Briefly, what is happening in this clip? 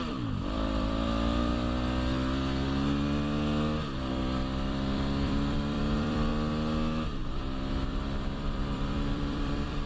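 Husqvarna dirt bike engine under way, accelerating hard. The revs climb and drop back again and again as the rider shifts through the gears.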